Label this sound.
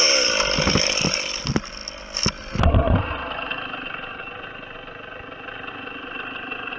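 chainsaw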